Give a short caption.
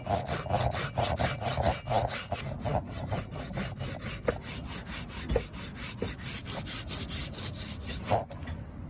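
Saw cutting lengthwise through a small wooden block in rapid back-and-forth strokes, with a rasping sound and a couple of short pauses. It is splitting the block into two slabs for a knife handle.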